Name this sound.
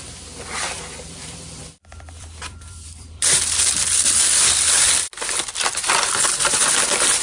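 frying bacon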